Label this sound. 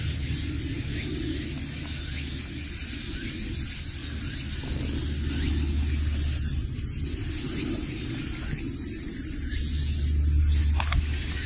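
cat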